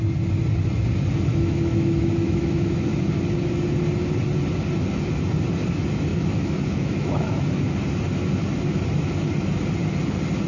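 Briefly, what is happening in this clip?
Jet airliner engines running at taxi power, heard inside the cabin.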